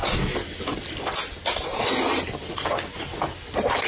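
Noodles slurped loudly into the mouth: two long slurps about two seconds apart, with a few short smacking clicks of chewing between.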